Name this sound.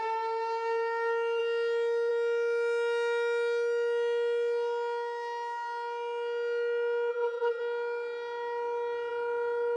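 warning siren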